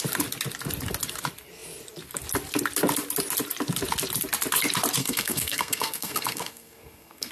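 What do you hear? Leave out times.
Hand whisk beating eggs in a stainless steel bowl: fast, continuous clicking of the wires against the metal with wet sloshing, stopping briefly a few times.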